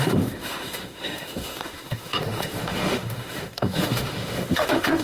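Metal poker scraping and knocking inside the brick flue of a masonry stove through a hole opened in the brickwork, with a few sharp clinks, as soot is raked out of the clogged flue.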